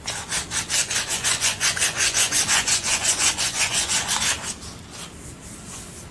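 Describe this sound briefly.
Hand sanding on a primer-coated spoked wheel: a few scattered rubbing strokes.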